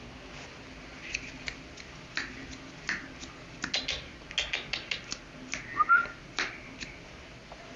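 A small dog's claws clicking on ceramic tile as it shifts and paws about, a couple of dozen irregular faint taps over several seconds. About six seconds in comes one short rising squeak, the loudest sound.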